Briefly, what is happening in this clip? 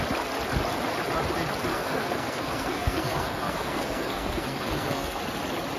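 Shallow river running over rocks and small riffles: a steady rush of water.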